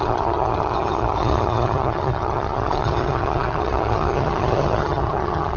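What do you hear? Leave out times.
Riding noise from a fatbike on the road: wind rushing over the microphone and a steady rumble from the tyres.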